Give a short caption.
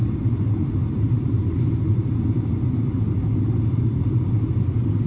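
Steady low rumble of jet engines and rushing airflow heard inside an airliner cabin in flight.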